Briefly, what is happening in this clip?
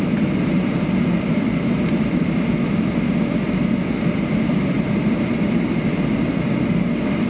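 Steady engine and rushing-air noise inside a jet airliner's cabin on final approach, a low, even drone with no break.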